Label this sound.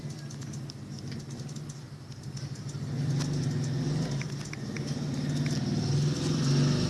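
motor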